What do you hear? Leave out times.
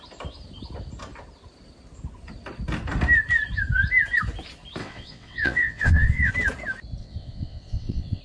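Birds chirping: a fast run of repeated high chirps and two short warbled phrases, over scattered soft knocks and low thumps.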